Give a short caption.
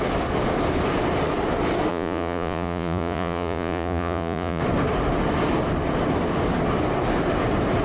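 Ezh3 metro car running at speed, heard from inside the car: a steady, loud noise of wheels on the rails and the running train.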